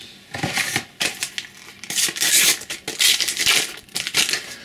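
A sticker packet being torn open, its wrapper ripping and crinkling in a string of short rustles, the longest rip about halfway through.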